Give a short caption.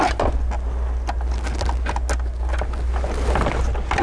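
Plastic dash trim pieces being handled and fitted: scattered light clicks, rattles and rustling, with a few sharper plastic clicks.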